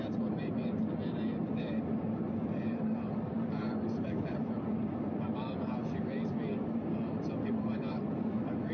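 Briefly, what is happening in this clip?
Steady engine and road drone heard from inside the cabin of a moving car, with a man talking over it.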